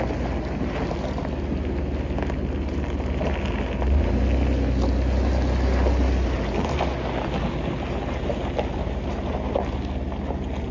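Pickup truck's engine running as the truck is driven slowly and manoeuvred into a parking spot, a steady low rumble mixed with wind on the microphone. A single short knock near the end.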